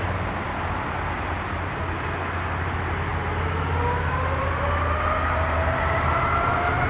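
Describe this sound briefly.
Jet engines of a Boeing 747-8 (four GEnx-2B turbofans) running steadily at low thrust.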